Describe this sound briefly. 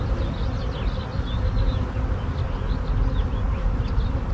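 Steady hum of a mass of honeybees buzzing at an opened hive.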